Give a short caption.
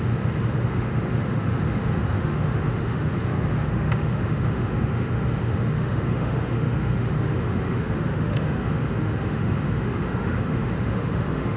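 Cargo ship underway: a steady low engine drone with an even hiss of wind and water over it.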